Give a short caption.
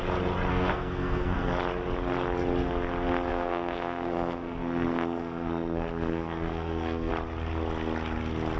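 Light single-engine propeller plane flying low past.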